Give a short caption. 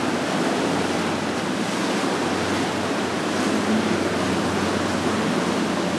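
Fast, turbulent tidal current rushing through a canal, with the steady hum of boats' outboard motors underneath.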